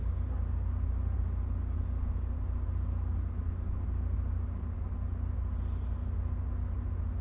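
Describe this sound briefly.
A steady low background rumble.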